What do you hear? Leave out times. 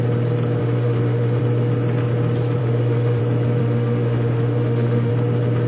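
Atlas 618 bench lathe running steadily with a constant motor hum while a ball-turning attachment cuts a spinning workpiece.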